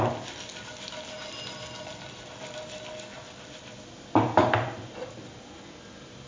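Cumin seeds and whole spices (cinnamon, green cardamom, black peppercorns) sizzling in hot mustard oil in a nonstick pan, with a few sharp ringing metal clanks as the spices are stirred: two near the start and two about four seconds in.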